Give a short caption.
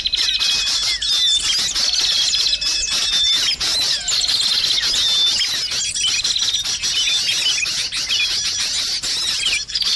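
Noisy, excited calling of sooty-headed bulbuls (kutilang) mixed with the chirps of small birds: a dense, unbroken tangle of overlapping chatter and short whistles. It is a bird-lure recording meant to draw wild birds in.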